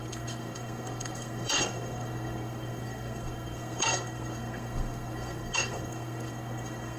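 Metal fork clinking against a ceramic dinner plate while eating: three sharp clinks about two seconds apart, the first the loudest.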